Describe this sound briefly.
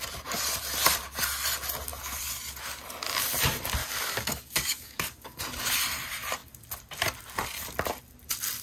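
Paper and card rustling as an album's contents are handled on bubble wrap: a CD slid from its paper sleeve and booklets moved about, with scattered crinkles and light taps.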